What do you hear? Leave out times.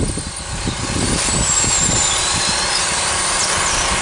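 Electric RC short-course trucks racing on a dirt track: motor whine and tyre noise rise and fall over a loud, uneven low rumble.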